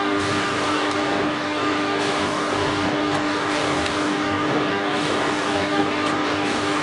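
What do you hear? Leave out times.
Back-seal vertical packing machine running.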